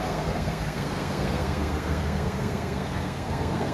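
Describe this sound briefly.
A 2003 Ford F-150 FX4 pickup's engine idling steadily, with a low, even exhaust note.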